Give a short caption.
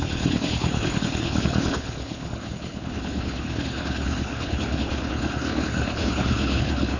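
Suzuki GSF600 Bandit's inline-four engine idling unevenly, its note sagging and picking back up several times. The intake boot clamps on the carburetors are left loose, letting in a vacuum leak that makes the idle erratic.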